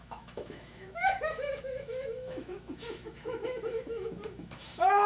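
Men laughing quietly, with a loud drawn-out vocal outburst a little past four and a half seconds in.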